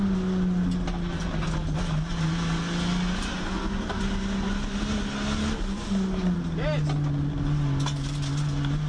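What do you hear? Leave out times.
Holden Commodore VL Turbo's turbocharged 3.0-litre straight-six under hard acceleration, heard inside the cabin.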